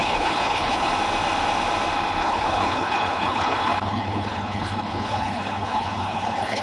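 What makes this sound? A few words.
lathe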